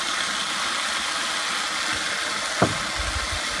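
Lemon-and-mustard dressing sizzling steadily on green beans in a hot cast-iron skillet, just after being poured into the pan. One sharp click partway through.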